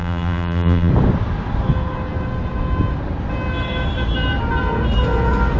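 Steady city road traffic rumble with vehicle horns: several held horn tones at different pitches overlap and come and go, mostly in the second half.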